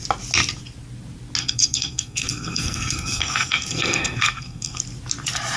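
Hands working on a round Master Lock padlock: irregular light metal clicks and scraping as its small parts are handled and fiddled with. There is one sharp click about half a second in, a brief lull, then a busier run of clicks and scrapes from about one and a half seconds in.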